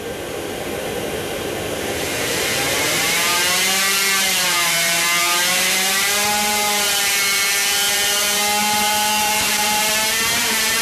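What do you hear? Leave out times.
Supercharged 50cc two-stroke engine running on a dyno, its revs rising and falling.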